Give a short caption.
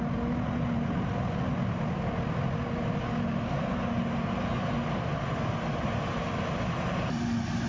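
Forage harvester and tractor diesel engines running steadily under load while chopping and hauling maize for silage, a continuous heavy hum. The tone changes abruptly several times.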